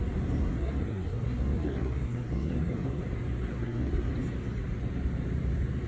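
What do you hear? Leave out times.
Freight train of intermodal spine cars rolling past: a steady low rumble of steel wheels on the rails.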